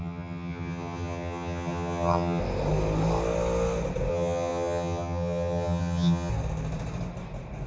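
A motor vehicle's engine, running over a steady low hum, swells from about three to six seconds in and then fades.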